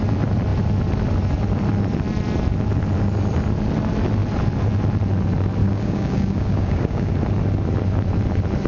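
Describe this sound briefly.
Multirotor drone's electric motors and propellers heard through its own onboard camera: a steady buzzing whine mixed with wind on the microphone.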